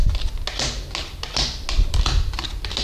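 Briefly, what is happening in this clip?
Oracle cards being drawn from the deck and laid down on a wooden tabletop: a string of light, irregular taps and flicks.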